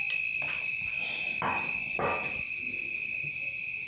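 Steady high trilling of crickets throughout, with two sharp clinks of tableware about half a second apart, a little past a third of the way in.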